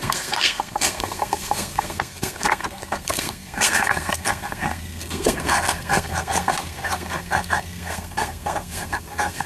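Handling noise on a handheld camcorder's microphone: fabric brushing and scraping against it, with frequent irregular clicks and knocks as the camera is moved and held.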